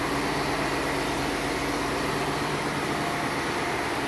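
Steady low drone of a city bus engine running close by, with a constant hum and no change in pitch.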